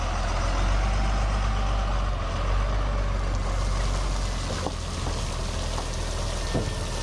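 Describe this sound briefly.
The 1998 Ford F800 dump truck's Cummins 5.9 L turbo diesel engine running steadily. Its low note shifts several times, with two brief breaks in the sound.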